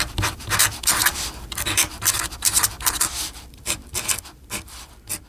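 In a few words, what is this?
marker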